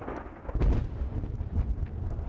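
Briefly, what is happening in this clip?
Close thunder.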